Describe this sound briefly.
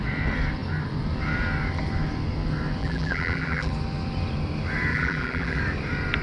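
A bird giving short repeated calls in several runs, over a steady low rumble.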